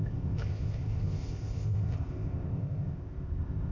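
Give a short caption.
In-cabin sound of a 2020 Kia Soul EX's 2.0-liter four-cylinder engine and road rumble.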